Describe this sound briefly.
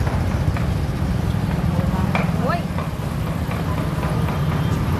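Busy street-market ambience: a steady low rumble of motorbike traffic under people talking nearby.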